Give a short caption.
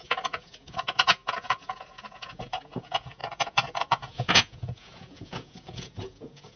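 Metal clinking and knocking from a spanner working the rusty nuts and bolts of a 1969 Iwata Minicom air compressor, and loose steel hardware and parts set down on a wooden workbench. The clinks and knocks come irregularly.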